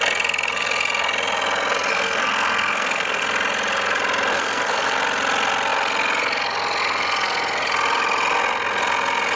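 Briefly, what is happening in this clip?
Makita scroll saw running and cutting wood, its blade stroking up and down in a steady loud chatter as the piece is fed and turned.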